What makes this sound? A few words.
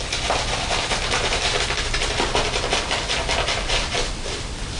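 shaving brush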